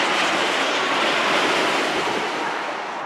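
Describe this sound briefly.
Jet airliner engines roaring as the plane passes low overhead.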